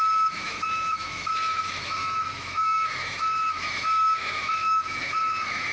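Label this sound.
reversing alarm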